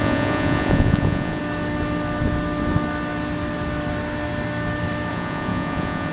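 Chiller plant machinery running: a steady mechanical hum with several steady whining tones, and wind buffeting the microphone.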